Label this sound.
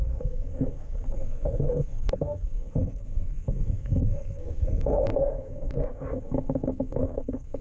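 underwater water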